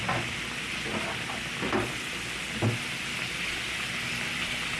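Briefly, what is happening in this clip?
Food frying in hot oil: a steady sizzle with a few sharp pops and clicks scattered through it.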